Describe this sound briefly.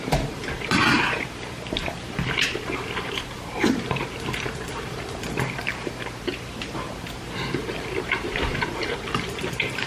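A man chewing and biting pork rib meat close to the microphone.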